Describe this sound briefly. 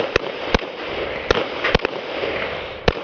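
Rapid handgun fire from several shooters at once in a bowling-pin shoot.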